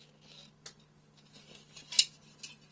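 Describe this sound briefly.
Scattered light clicks and knocks at irregular intervals.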